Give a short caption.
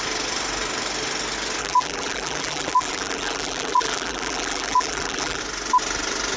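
Film projector running steadily.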